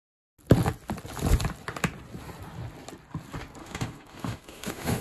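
Foil bubble mailer crinkling and crackling as hands open it and pull the box out. It starts suddenly about half a second in, after dead silence, with a sharp crackle at the start.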